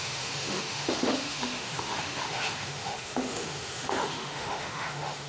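Tomato paste and onion-ginger-garlic paste sizzling softly in oil in a nonstick karahi, with a wooden spatula scraping and knocking against the pan several times as it is stirred.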